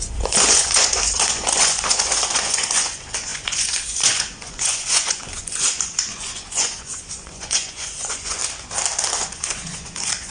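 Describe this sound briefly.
Kraft-paper envelope rustling and crinkling as it is handled and opened by hand.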